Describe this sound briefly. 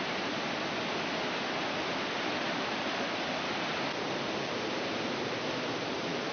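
Swollen mountain river in heavy flow: a full, steady rush of tumbling water that holds even throughout.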